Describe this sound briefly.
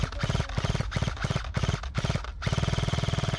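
Airsoft rifle firing on full auto, close by: several short bursts of rapid shots.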